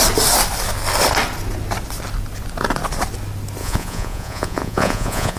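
Card-and-paper microSD card packaging being peeled and torn open by hand: a tearing rustle at first, then a few sharp snaps as the card is flexed apart.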